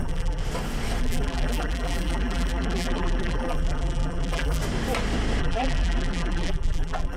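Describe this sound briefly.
Garbage packer truck's engine running steadily at idle, with scattered short knocks and scrapes from the work around it.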